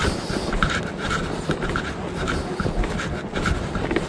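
Footsteps on dry grass and loose tilled soil at a walking pace, about two scratchy steps a second, over a faint steady hiss.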